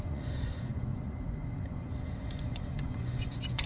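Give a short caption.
Steady low background rumble.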